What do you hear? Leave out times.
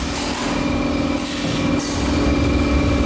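Automatic case erector and carton sealing machine running: a steady hum with several held tones, overlaid by shifting hiss and occasional clicks from its air-cylinder carton-forming and taping actions.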